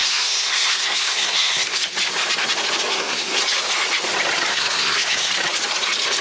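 Garden hose spray nozzle jetting water onto the powerhead of an outboard motor, a steady hiss of water spraying on metal that cuts off near the end.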